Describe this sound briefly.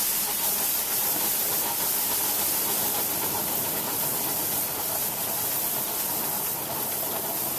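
Crown narrow-gauge live-steam locomotive under way, heard from the cab.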